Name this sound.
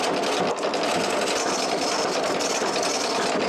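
wood lathe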